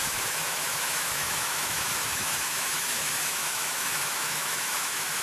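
A tall jet of water from a burst water main gushing up out of the road, its spray falling back onto the wet tarmac: a steady, even hiss and rush.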